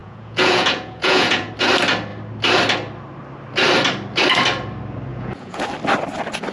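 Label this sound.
mechanism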